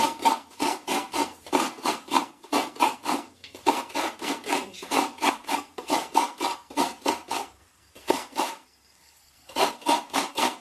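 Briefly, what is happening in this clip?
Halved coconut scraped against a serrated coconut-grater blade, shredding the meat.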